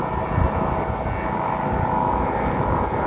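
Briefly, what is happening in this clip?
Kite flutes droning high in strong wind: several steady whistling tones sound together without a break. Wind rumbles on the microphone underneath.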